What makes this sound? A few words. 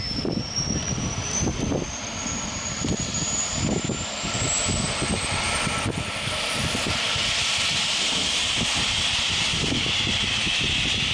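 helicopter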